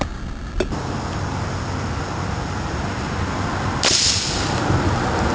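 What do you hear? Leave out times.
Homemade alcohol-powered paintball gun firing.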